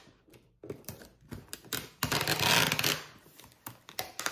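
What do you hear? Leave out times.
Sticky tape pulled off a handheld tape dispenser and pressed onto a wrapped gift box, in three pulls, each a rapid rattle.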